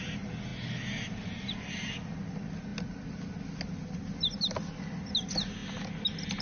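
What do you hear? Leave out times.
Baby chicken chicks peeping: clusters of rapid, high-pitched chirps that come and go, with two quieter spells, over a steady low hum.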